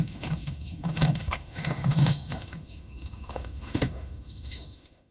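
Fish being shaken out of a bamboo chai fish trap into a net basket: a handful of irregular knocks and rattles from the cane trap, with wet flapping of the fish.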